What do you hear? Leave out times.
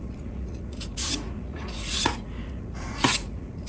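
Kitchen knife slicing thin strips off a peeled, firm mango held in the hand: a series of short, crisp cuts at irregular intervals.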